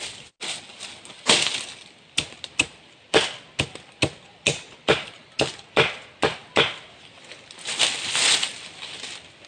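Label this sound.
machete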